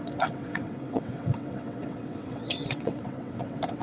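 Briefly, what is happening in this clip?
A fleece towel being handled and pulled up in a kitten pen: scattered soft rustles and small clicks.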